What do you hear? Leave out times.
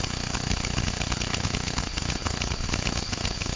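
Electrical buzz from a fault inside the hat-mounted camera: a loud, steady buzz made of fast, even ticking with a constant high whine over it.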